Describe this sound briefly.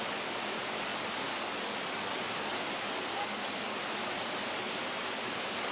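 Steady rush of running water pouring down open water slides, an even hiss that does not change.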